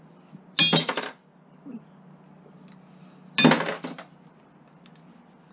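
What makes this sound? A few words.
scrap metal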